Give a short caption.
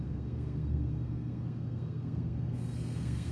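Large ThyssenKrupp passenger elevator in motion, a steady low hum and rumble inside the car.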